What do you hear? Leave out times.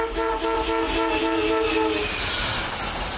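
Diesel locomotive of a CSX freight train running with a loud low rumble.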